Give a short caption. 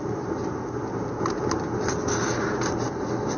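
Small plastic parts of a model rocket kit handled and pressed together: a few light clicks and scrapes as a shock cord anchor clip is worked into the body tube.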